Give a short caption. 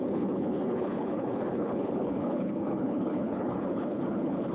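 Homemade gas-fired crucible furnace running with its electric blower forcing air into the burner: a loud, steady rushing noise that holds even throughout.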